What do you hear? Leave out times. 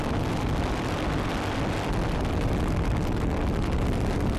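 Racing go-kart engine running hard at speed, heard from a camera mounted on the kart, with wind buffeting the microphone. Steady and loud throughout.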